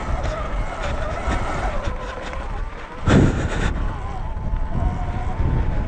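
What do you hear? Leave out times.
Sur-Ron electric dirt bike being ridden off-road: the motor and drive whine, rising and falling in pitch with the throttle, over a heavy rumble of wind on the microphone and rough ground.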